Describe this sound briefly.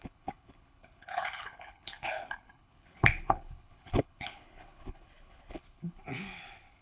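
Soft close-up mouth sounds after a drink: breaths and swallows in a few short bursts.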